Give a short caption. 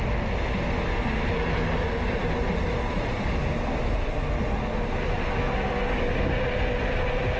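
Wind buffeting the microphone of a moving bike, a steady rushing roar with a whine that wavers slightly in pitch.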